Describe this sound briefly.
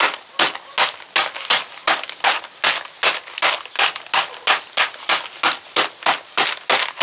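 Steady rapid hammering: a claw hammer beating frozen, brittle bitumen chunks through a plastic bag on a hard floor, crushing them to powder.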